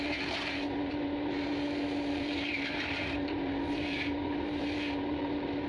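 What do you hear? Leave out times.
Wood lathe running with a steady hum while a hand turning tool cuts the spinning wood blank, a continuous shaving, scraping sound.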